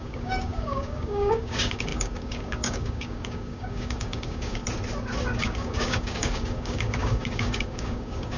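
Computer keyboard keys clicking in quick, irregular runs, densest about four and a half to six and a half seconds in.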